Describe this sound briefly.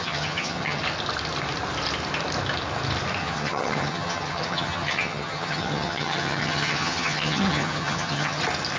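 Batter-coated chicken pieces deep-frying in hot oil, a steady sizzle, with a few sharp clicks.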